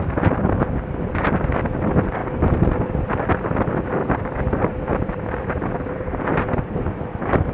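Wind rushing over the microphone of a moving bicycle, with constant crackle and rattle as it rides over a rough, snowy road. A faint steady tone sounds through most of it.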